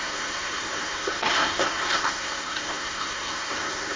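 A few faint short clicks over quiet room tone: a small cluster between about one and a half and two and a half seconds in, and one more near the end.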